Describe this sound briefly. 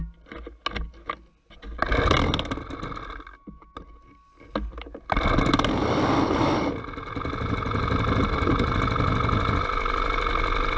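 Small petrol engine of a powered rotary bristle brush being started.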